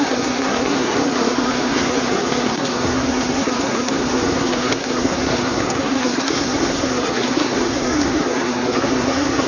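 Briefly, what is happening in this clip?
Vietnamese spring rolls (chả giò) deep-frying in a pan of hot oil: a steady sizzle, with a steady low hum underneath.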